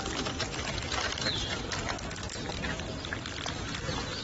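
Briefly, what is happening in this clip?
A cat chewing and licking wet food from a plastic tray: a faint, irregular run of small wet clicks and smacks.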